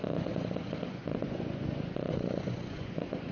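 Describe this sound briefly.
Domestic cat purring continuously while being stroked on the head.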